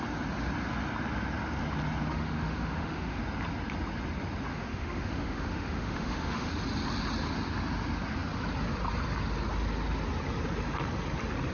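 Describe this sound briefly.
Floodwater draining into a kerbside storm drain, swirling down in whirlpools, mixed with cars passing on the wet road.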